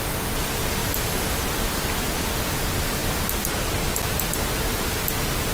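Computer mouse buttons clicking: a single click about a second in, then six quick clicks over the next two seconds, over a faint steady hiss.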